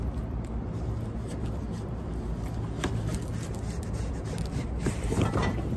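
Cardboard scraping and rubbing as the lid of a tall shipping box is pulled off, with a sharp knock about five seconds in. A steady low rumble runs underneath.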